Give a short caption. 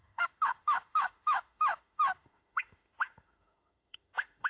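Turkey yelping.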